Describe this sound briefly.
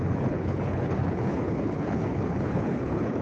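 A steady, loud rush of wind and road noise on the camera of a moving TVS Raider 125 motorcycle at cruising speed, with no distinct engine note standing out.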